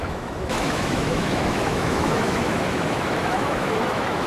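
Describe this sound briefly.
Sea surf washing over the rocks: a steady rushing noise.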